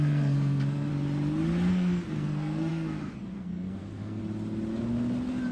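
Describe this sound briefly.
Jeep Cherokee XJ engine revving under load as it climbs a steep, muddy hill.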